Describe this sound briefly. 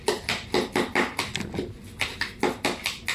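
Metal spoon tapping and scraping against a plastic bowl as wet cat food is broken up.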